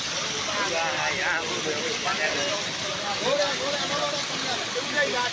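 Floodwater rushing down a road in a steady roar, with people's voices breaking in over it, loudest about three and a half seconds in.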